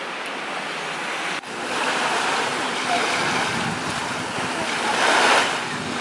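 Sea waves washing onto the beach, with wind on the microphone. The sound starts abruptly about one and a half seconds in, after a faint steady hiss, and swells once a little before the end.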